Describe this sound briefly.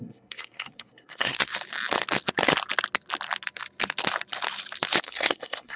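Crinkly wrapper of a trading-card pack being handled and torn open, with a few light clicks first.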